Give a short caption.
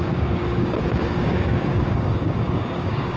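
Star mine firework barrage by Nomura Fireworks: aerial shells bursting one after another in quick succession.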